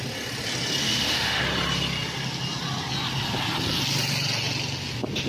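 A motor vehicle's engine hums steadily under road noise, heard while riding along a wet street. The sound swells about four seconds in, and there is a brief click near the end.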